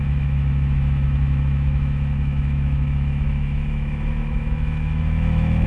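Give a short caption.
Honda VTR1000 SP1's 90-degree V-twin engine running hard on track, heard from a fairing-mounted onboard camera.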